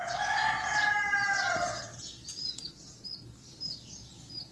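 A rooster crowing once, faintly, one call of about two seconds near the start, followed by small birds chirping at intervals.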